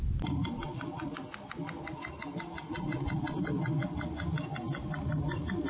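PEMF therapy machine pulsing through a figure-eight loop wrapped around a horse's leg joint: an even train of clicks, about seven a second, starting about half a second in over a low hum. Its pitch is what the treatment listens for: a deeper sound suggests the joint is absorbing more energy.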